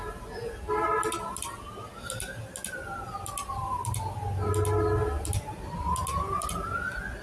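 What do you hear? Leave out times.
Emergency vehicle siren wailing in the background.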